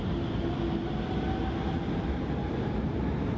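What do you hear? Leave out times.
Vienna type T light-rail train pulling away.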